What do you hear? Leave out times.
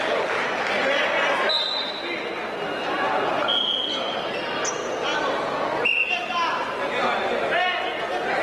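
Crowd chatter and calling voices echoing in a large gymnasium during a wrestling bout.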